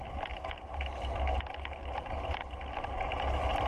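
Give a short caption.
Wind buffeting the microphone of a moving action camera, a heavy low rumble, over a steady whir of travel with frequent small rattles and clicks.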